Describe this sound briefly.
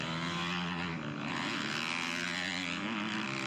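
Motocross dirt bike engines revving hard on a track, the pitch repeatedly climbing and dropping as riders work the throttle and shift through the gears. Several bikes are heard passing and overlapping.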